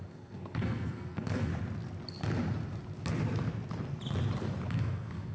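Basketball being dribbled on a hardwood gym floor: irregular bounces, each echoing in the hall, with a couple of brief high squeaks.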